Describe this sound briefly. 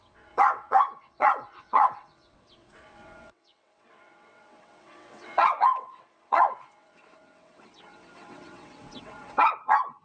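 A dog barking in short, sharp barks, in several runs of two to four.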